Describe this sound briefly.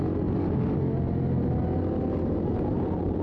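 Motorcycle engine accelerating on the road.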